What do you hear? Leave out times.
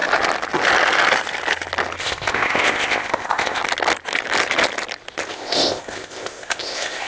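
Plastic ration packaging crinkling and rustling as it is handled, with irregular crackles throughout.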